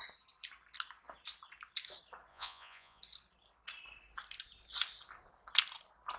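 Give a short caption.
Eating by hand: fingers squishing and mixing rice with curry on steel plates, with wet chewing and lip smacks in irregular short bursts.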